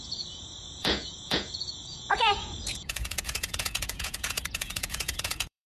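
Steady insect chirping, like crickets, broken by two sharp knocks about half a second apart, fitting a small hand tool striking the ground. Then a fast run of ticks lasts about two and a half seconds and cuts off abruptly.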